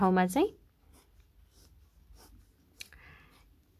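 A pen scratching faintly on notebook paper as circuit lines are drawn, in a few short strokes, with a sharp tick about three seconds in followed by a longer stroke.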